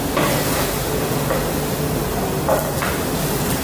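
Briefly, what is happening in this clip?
Minced garlic sizzling in hot oil in a nonstick frying pan.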